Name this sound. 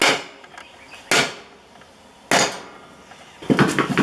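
hammer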